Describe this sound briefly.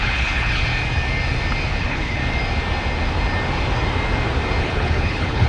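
Boeing 737's CFM56 turbofan engines on final approach to land.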